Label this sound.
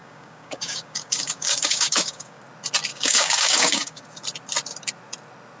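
foil wrapper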